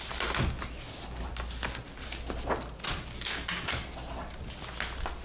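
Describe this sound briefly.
Paper sheets and manila folders being handled and leafed through on a table, in irregular crisp rustles and crackles over a steady low hum.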